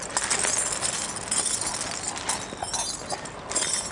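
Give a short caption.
A chained dog jumping and playing around a man: its metal chain rattles and jingles on and off, with scuffs and knocks of feet on the gravel road.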